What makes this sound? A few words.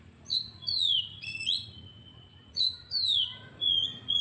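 magpie-robin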